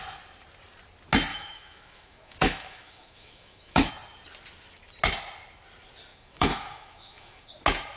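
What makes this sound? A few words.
axe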